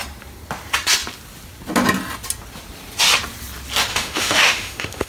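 A few short scrapes and rustles of gloved hands setting a metal combination square against a wooden board, about one a second.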